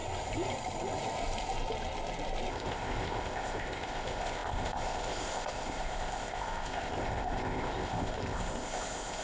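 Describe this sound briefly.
Underwater ambience picked up by an action camera in its housing during a freedive: a steady rush of water noise.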